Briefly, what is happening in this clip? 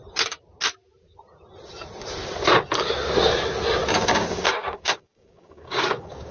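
Sharp metallic clicks and taps from hands and tools working on a Sturmey-Archer S5C hub.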